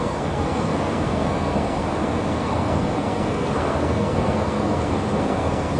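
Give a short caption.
Escalator running.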